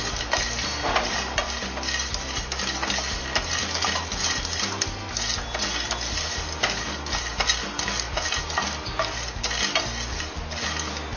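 Shelled peanuts being roasted in a frying pan and stirred with a wooden spatula: a continuous scraping rattle of many small clicks as the nuts slide and knock against the pan.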